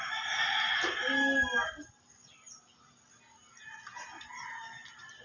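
A rooster crowing once; the crow lasts about two seconds.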